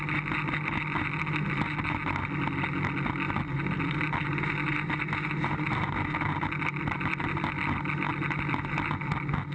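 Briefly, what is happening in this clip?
Tricopter's three electric motors and propellers, heard from the camera on board: a loud, steady buzzing hum with several held pitches that waver slightly as it holds its flight in strong wind.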